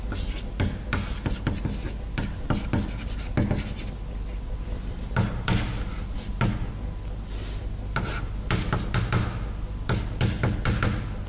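Chalk writing on a blackboard: a string of short taps and scrapes as letters, an arrow and lines are drawn, coming in quick clusters around the middle and again near the end.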